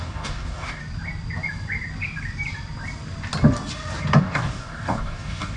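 Small birds chirping in short high notes, then two dull thumps about a second apart as the rear swing-out door of a Suzuki Escudo is unlatched and pulled open, followed by a few light clicks.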